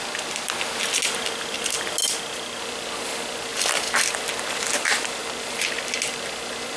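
A cat crunching dry kibble from a metal bowl: irregular sharp crunches and clicks, several each second at times.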